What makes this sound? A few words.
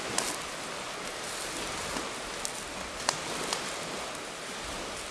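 campfire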